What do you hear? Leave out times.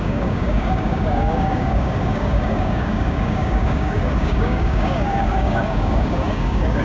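Steady low outdoor rumble with faint voices talking in the distance.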